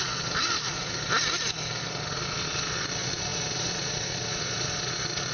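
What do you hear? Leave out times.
Husqvarna chainsaw running while it cuts into the trunk of a dead hybrid poplar. The engine note stays steady for most of the time.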